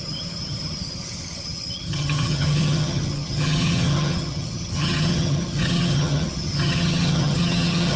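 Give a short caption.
A 4x4 pickup's engine revved hard in short repeated bursts, rising and falling.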